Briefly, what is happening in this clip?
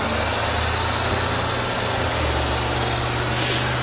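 Small Daihatsu kei van engine idling steadily, freshly started.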